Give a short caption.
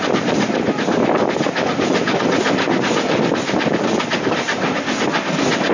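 Heritage railway train running along the line, heard from a carriage window: steady rushing noise with a fast, regular clatter of wheels on the rails.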